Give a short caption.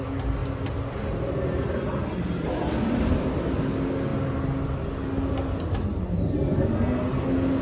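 Kohler Kingston wall-hung toilets flushing one after another through their flushometer valves: a loud rush of water with a humming tone that slides up, holds and slides down with each flush, several flushes overlapping.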